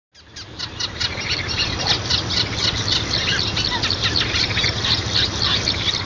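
A chorus of songbirds chirping and trilling over one another, fading in about half a second in and fading out near the end.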